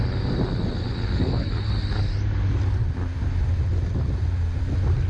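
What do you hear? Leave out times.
Engine of an off-road 4x4 heard from inside its cabin while driving through deep snow. It runs steadily under load, with its pitch rising and falling with the throttle.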